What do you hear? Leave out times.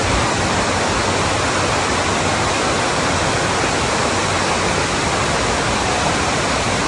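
Steady rush of the Kapuzbaşı waterfall's falling water, a dense even noise with no distinct events.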